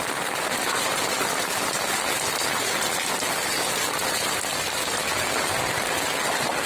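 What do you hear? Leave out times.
Heavy rain falling steadily, a dense, even hiss with no break.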